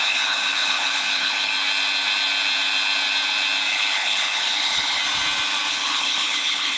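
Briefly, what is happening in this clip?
LST600B hand-held plastic extrusion welder running steadily under load, its motor whining over the hiss of its hot-air blower, while it lays a bead of molten HDPE along the edge of a liner patch.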